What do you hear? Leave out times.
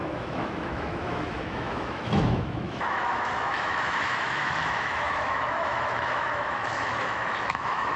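Skates scraping and gliding on rink ice during hockey play.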